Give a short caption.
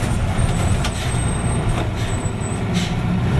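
Detroit Diesel 6V92TA two-stroke V6 diesel in a 1985 GMC RTS transit bus, idling steadily.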